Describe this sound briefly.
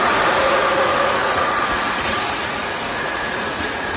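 WAP-7 electric locomotive and its passenger coaches passing through at speed.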